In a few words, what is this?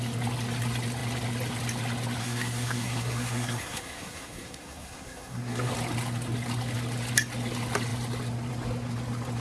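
washing machine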